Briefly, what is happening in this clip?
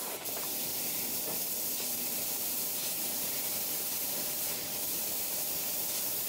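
GSI Creos PS.770 airbrush spraying paint, a soft, faint air hiss that breaks off briefly several times between passes.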